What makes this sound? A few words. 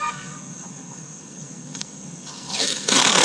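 masking tape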